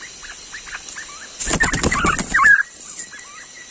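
A freshly caught young male forest quail flapping its wings hard for about a second, about halfway through, with short high calls mixed in. Faint bird chirps run underneath.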